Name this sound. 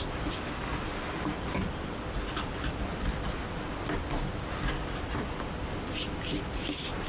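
paintbrush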